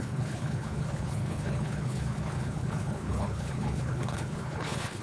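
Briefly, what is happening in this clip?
Steady low hum of a running motor, with a few short clicks.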